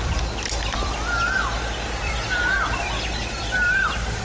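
A bird repeating a short whistled call about once every second and a quarter, each note rising and then dropping, over steady outdoor background noise. A single sharp click comes about three-quarters of a second in.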